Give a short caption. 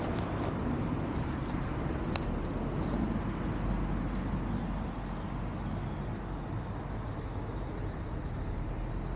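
Parrot Anafi quadcopter flying.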